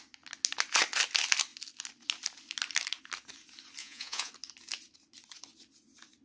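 A small plastic toy packet being torn open and crinkled by hand, in a rapid run of crackles. It is busiest between a half and one and a half seconds in and grows sparse toward the end.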